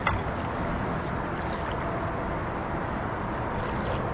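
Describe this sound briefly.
Lake water lapping and gurgling against a kayak hull, over a steady low rumble, with many small ticks of splashing droplets.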